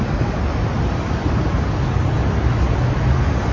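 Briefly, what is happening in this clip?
Steady street traffic noise: passing vehicles' engines give a low hum under a hiss of tyres on the road.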